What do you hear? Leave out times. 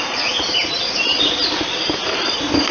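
Countryside ambience: a cricket trilling steadily on one high note, with scattered bird chirps and a few faint clicks.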